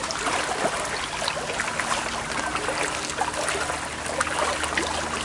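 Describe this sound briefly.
Small lake water trickling and lapping at a gravel shore, with plastic-bag crinkling as a bag of boilies is handled.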